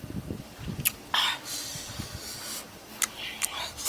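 Close-up eating sounds: wet lip smacks and mouth clicks while chewing, with a few short sucking noises as food is taken from the fingers.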